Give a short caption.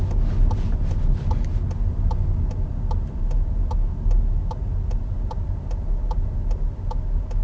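Inside a manual SEAT car, the engine and road rumble fade as the car slows to a stop.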